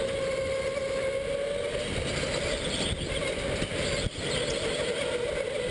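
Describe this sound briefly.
Onboard sound of an electric go-kart at racing speed: a steady motor whine over rumble and rattle from the chassis.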